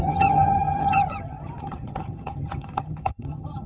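Animal calls: a long, wavering, pitched call, then a run of sharp clicks mixed with short calls.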